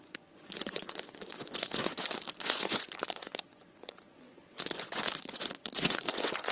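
Clear plastic bag around a squishy toy crinkling as it is handled, in two spells of dense crackling: one from about a second in, then a short lull, then another near the end.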